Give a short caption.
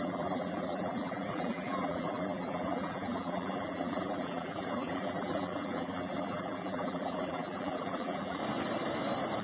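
Steady rushing rumble of an oncoming flash flood in a wadi, under a steady high hiss.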